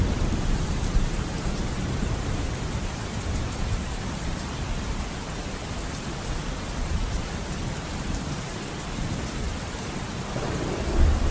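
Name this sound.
thunderstorm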